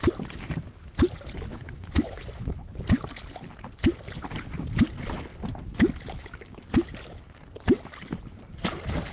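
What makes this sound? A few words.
kvok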